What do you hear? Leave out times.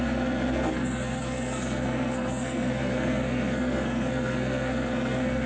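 Kubota L3430 compact tractor's diesel engine running steadily while the backhoe's hydraulics swing and raise the boom. A few short, faint high-pitched squeaks come and go.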